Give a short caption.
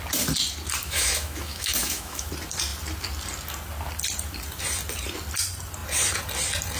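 Close-up eating: chewing, sucking food in and lip smacks, with wooden chopsticks clicking against a ceramic plate in many short, sharp sounds.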